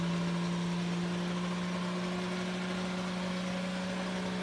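Off-road jeep's engine running steadily at one speed, a constant hum without revving.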